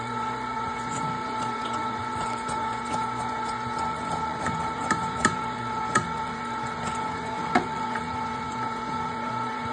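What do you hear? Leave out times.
Electric meat grinder motor running steadily with a constant hum while ground venison is pushed through its stuffing tube into a freezer bag.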